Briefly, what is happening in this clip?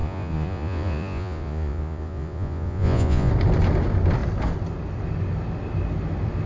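Car driving on a road, heard from inside the cabin: steady engine and tyre noise.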